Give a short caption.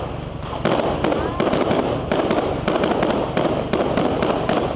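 Aerial fireworks display.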